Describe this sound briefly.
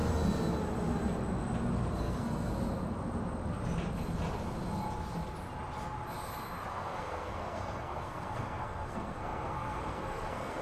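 Tram running on its rails and slowing down.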